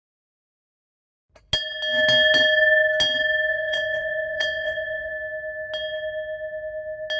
mettmann, st.lambertuskirche, glocken - mettmann, st.lambertus kirche, glocken
collage verschiedener glocken in der st lambertuskirche, kirchglocjke bespielt mit filzklöppel
soundmap nrw:
social ambiences/ listen to the people - in & outdoor nearfield recordings